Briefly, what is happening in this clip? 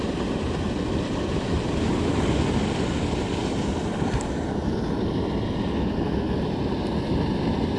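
Water pouring from a spillway pipe into a creek: a steady, unbroken rushing.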